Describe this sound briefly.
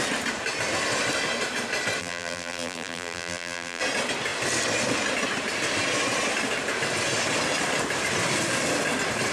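Norfolk Southern coal train's freight cars rolling past close by, the wheels clicking over the rail joints in a steady repeating rhythm under a continuous rumble, with a steady high ringing tone over it.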